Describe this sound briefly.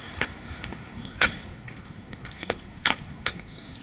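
Wood campfire crackling.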